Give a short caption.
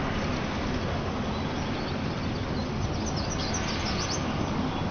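Kinner B5 five-cylinder radial engine of a 1935 Kinner B-2 Sportwing running steadily at low power while the plane taxis.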